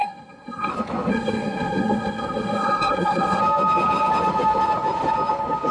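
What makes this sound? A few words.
steam locomotive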